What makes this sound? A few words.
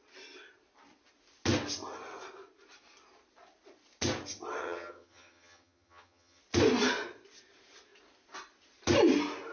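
person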